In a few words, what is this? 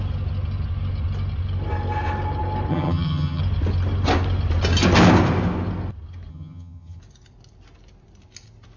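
vehicle engine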